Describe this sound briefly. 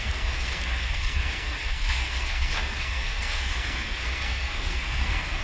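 Fast-flowing tidal water rushing around a sea kayak's hull, heard from a deck-mounted camera, over a steady low rumble of wind on the microphone.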